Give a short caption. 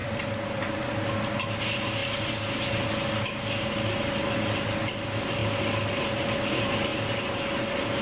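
Eggs frying in hot oil in a wok, sizzling, with a metal ladle scraping and clinking against the wok.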